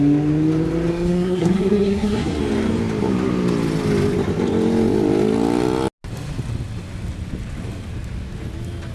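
A motor vehicle engine running, its pitch rising slowly over a few seconds as it accelerates, then wavering. It cuts off abruptly about six seconds in, and a quieter, steady engine hum follows.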